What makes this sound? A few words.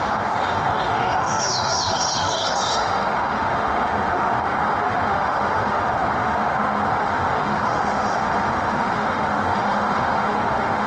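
indigo bunting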